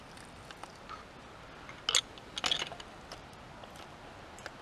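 A few short metallic clicks and scrapes, the loudest about two seconds and two and a half seconds in, as a screwdriver pries the rear main seal backing plate off a Toyota 20R engine block.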